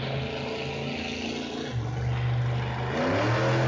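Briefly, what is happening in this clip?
Monster truck engine running loud.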